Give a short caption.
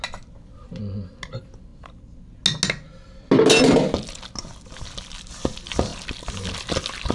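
Bare hands mixing diced chicken thigh with raw egg and potato starch in a stainless steel bowl: wet, irregular mixing noises with small knocks of meat and fingers against the metal.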